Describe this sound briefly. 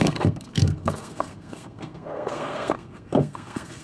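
A cardboard trading-card box being unsealed and opened by hand: rustling and scraping, with several sharp knocks and clicks.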